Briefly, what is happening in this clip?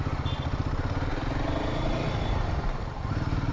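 Royal Enfield Himalayan 450's single-cylinder engine running steadily as the motorcycle is ridden, its rapid even pulsing continuous throughout.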